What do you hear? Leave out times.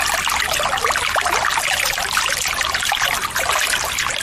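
Steady sound of running, trickling water, like a small stream.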